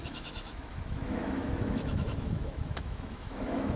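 A goat-like bleating call, pulsed and wavering, near the start and again about two seconds in, over a steady low rumble of wind on the microphone.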